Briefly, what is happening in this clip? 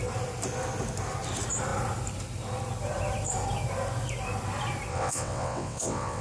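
Light metallic clicks and ticks of a piston ring being spread with a ring-expander plier and snapped into its groove on a new piston.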